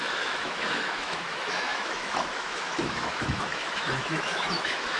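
Steady wash of river water around a drift boat, with a few faint low sounds near the middle.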